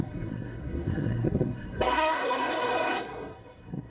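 A narrow-gauge White Pass & Yukon Route diesel locomotive running as it approaches, with a low engine rumble. About two seconds in it sounds its air horn once, a loud blast of several tones at once lasting just over a second, then fading.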